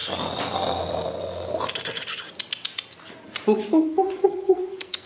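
A loud scraping rustle for about two seconds, then a Pomeranian puppy's claws clicking and tapping on a marble floor in two short runs. A brief voice-like sound comes about three and a half seconds in.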